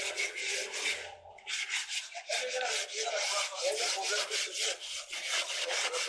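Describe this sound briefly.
Hand sanding of body filler on a car's sheet-metal firewall.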